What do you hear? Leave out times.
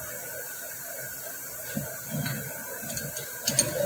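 Metal clinks and knocks as a brass hex nut is clamped in a three-jaw lathe chuck, some of them briefly ringing.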